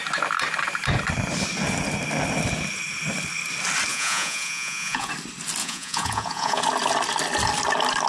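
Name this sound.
water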